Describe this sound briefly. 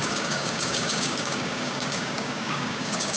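Garlic cloves being grated on a handheld metal grater: quick, rhythmic rasping strokes that come in several short spells, with brief pauses between them.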